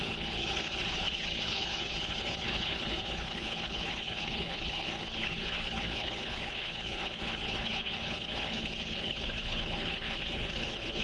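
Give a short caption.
Cetec BIGTEX texture sprayer at work: the spray gun's steady hiss of compressed air driving texture coating out of a 7 mm nozzle, over a steady machine hum with several fixed tones.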